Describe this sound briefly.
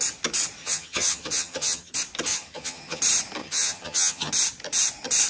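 Hand-washing of a freezer.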